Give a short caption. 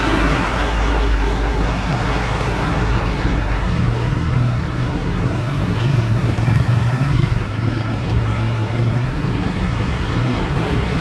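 A Boeing 777's twin turbofan engines on final approach and touchdown: a loud, steady rumble with hiss.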